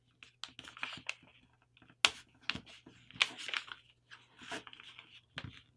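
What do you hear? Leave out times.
A sheet of paper being folded and creased by hand and shifted on a cutting mat, giving irregular rustles and sharp crackles.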